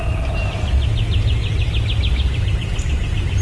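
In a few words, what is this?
wild turkey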